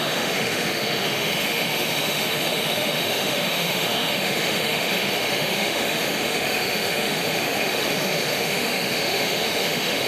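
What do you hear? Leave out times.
Handheld brazing torch flame burning with a steady rushing hiss as a copper joint at a refrigerant filter drier is brazed.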